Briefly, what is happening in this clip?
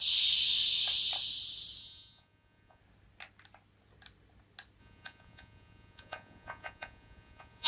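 Sound decoder of an H0 model ČSD class 350 electric locomotive playing its effects.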